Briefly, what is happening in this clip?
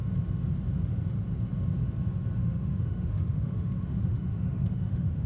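Cabin noise of a Boeing 737-800 at takeoff thrust, heard from a window seat by the wing. Its CFM56-7B engines and the rushing air give a loud, steady low roar with faint steady whining tones above it, through the takeoff roll and into the initial climb.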